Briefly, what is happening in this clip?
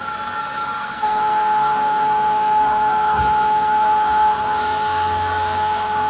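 Handheld craft heat tool running.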